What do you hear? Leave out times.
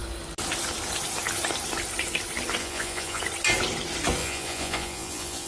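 Gram-flour-battered potato slices deep-frying in hot oil, a steady crackling sizzle full of small pops.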